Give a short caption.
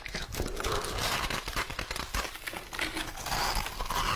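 Refrozen shaved ice being bitten and chewed: many crisp crunches in quick succession.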